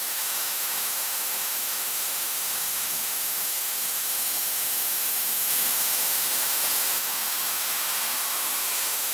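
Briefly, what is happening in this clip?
Airbrush spraying paint.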